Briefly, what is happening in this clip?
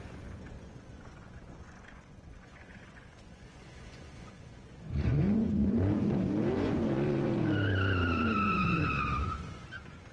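Small plastic toy animal figures clicking as they are handled and dropped into a plastic toy dump truck.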